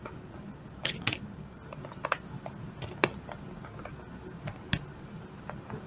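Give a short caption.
Silicone pop-it Tetris puzzle pieces being picked up and fitted into a plastic tray: scattered light clicks and taps.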